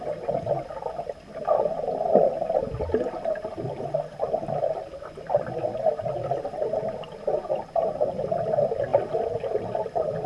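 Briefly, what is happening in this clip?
Underwater sound of a scuba diver's regulator.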